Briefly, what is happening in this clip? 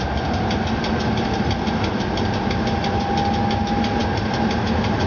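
EP09 electric locomotive accelerating under power toward 160 km/h, heard inside the cab. The traction motors and gearing whine in several tones that climb slowly in pitch as speed builds, over a steady running rumble.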